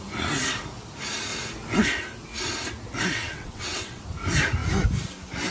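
A fighter's short, sharp breaths out, about one to two a second, each timed with a punch while shadowboxing.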